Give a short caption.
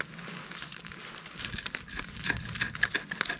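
A knife cutting and flaking pan-fried trout with crisp, crunchy skin on a wooden plank: a run of small crunching and crackling sounds with light clicks.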